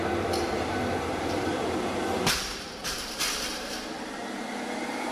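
A barbell with bumper plates hits the rubber gym floor about two seconds in: one loud thud with ringing after it, then two smaller knocks as it settles.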